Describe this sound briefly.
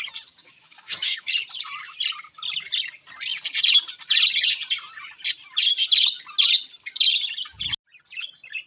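A flock of caged Java sparrows, white and grey, chirping and twittering in short, rapid notes almost without pause.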